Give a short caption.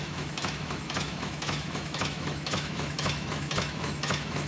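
Favorit 140 horizontal powder filling and packaging machine running steadily: a constant motor hum under a fast, regular clicking from its cycling mechanism.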